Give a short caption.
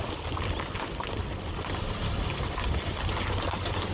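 Wind rumbling on the microphone during a walk, with scattered clicks of footsteps and handling noise.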